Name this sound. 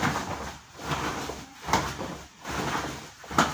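karate gi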